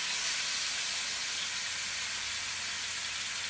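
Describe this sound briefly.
Seasoned chicken pieces sizzling steadily as they brown in hot oil in a stainless steel pot. Sharp clicks of tongs against the pot come in short runs as the pieces are turned.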